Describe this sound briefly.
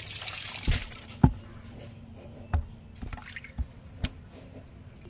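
Tap water running and splashing over hands rinsing cut hilsa fish pieces in an aluminium basin.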